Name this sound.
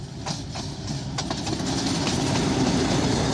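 freight train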